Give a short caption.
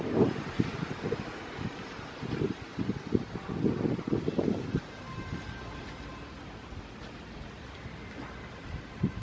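Corrugated sheet-metal gate being opened, rumbling and rattling with irregular clanks.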